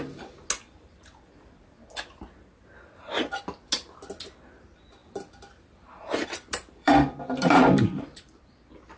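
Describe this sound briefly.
Close eating sounds of a person eating orange pieces and licking a plate clean: mouth noises and chewing, with light clicks of the plate.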